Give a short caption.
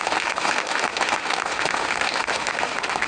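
Crowd applauding: many hands clapping in a dense, continuous patter, welcoming a speaker onto the stage.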